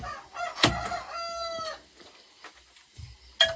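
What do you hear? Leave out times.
Several sharp chops of a large knife cutting dried buffalo meat on a wooden chopping stump.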